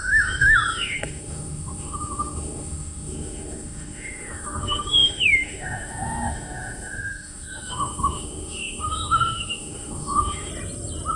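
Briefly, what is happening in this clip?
Birds calling and chirping in short repeated phrases, fast trills and quick upward-sliding notes, over a steady high-pitched hiss.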